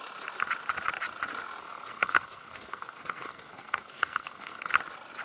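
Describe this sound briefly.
Husaberg TE 300 two-stroke enduro motorcycle engine running over rough rocky ground, a steady drone broken by frequent knocks and rattles from the bumps.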